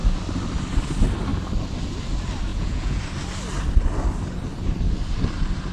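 Wind buffeting the microphone, with the hiss and scrape of skis on snow that swells a couple of times during a downhill run.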